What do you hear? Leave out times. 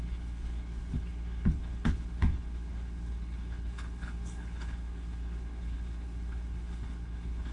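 A steady low machine hum runs throughout.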